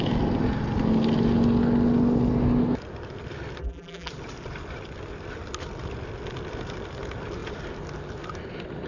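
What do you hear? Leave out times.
Riding noise from a bicycle's handlebar-mounted action camera: steady rumble of tyres on asphalt with wind, and scattered small clicks and rattles.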